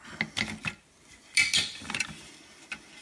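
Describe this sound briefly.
A circuit board and small hand tools being handled during soldering work. Faint scattered clicks and rustles.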